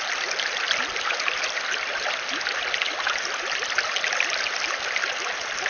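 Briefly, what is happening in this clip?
Aquarium air bubbles bubbling steadily through water: a dense patter of small pops over a constant rushing hiss.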